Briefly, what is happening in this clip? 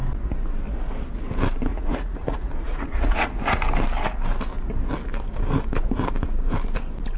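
Mouthfuls of shaved ice crunched and chewed close to a clip-on microphone: a dense, continuous run of crisp crackling crunches.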